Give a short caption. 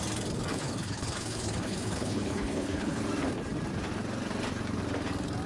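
Small motorbike engines running at low revs as riders roll off a wooden ferry, mixed with people talking.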